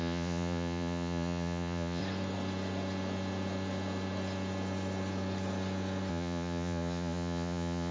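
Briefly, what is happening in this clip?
CO2 laser cutting machine running while it cuts an acrylic sheet: a steady mechanical hum from the machine.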